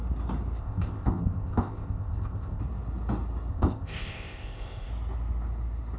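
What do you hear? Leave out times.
Class 285 diesel locomotive running light through the station: a steady low diesel drone with irregular knocks of its wheels over rail joints and points.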